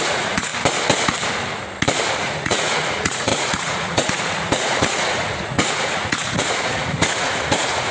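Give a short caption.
Aerial fireworks going off in quick succession.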